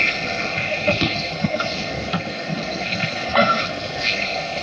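Wooden spoon stirring keema frying in its masala in an aluminium pot, knocking against the pot's side with a short metallic clink at the start and again about three and a half seconds in, over the steady hiss of the frying mince.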